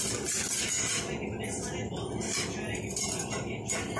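A small stainless-steel bowl clinking and scraping on a stone floor as kittens nose and lick at it. There is a quick run of rattles in the first second or so, and a few more later.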